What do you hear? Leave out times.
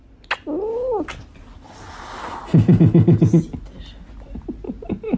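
Tabby cat vocalising: one meow that rises and falls in pitch.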